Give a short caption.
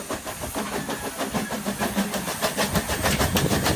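Narrow-gauge steam train passing close by: the locomotive's exhaust beats.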